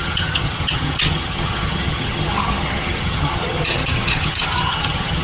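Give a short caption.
Sparse small clicks and taps of a screwdriver and small parts against an opened laptop's metal chassis.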